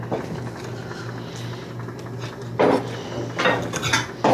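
A few short knocks and clatters, the loudest about three seconds in and a few smaller ones after it, over a low steady hum.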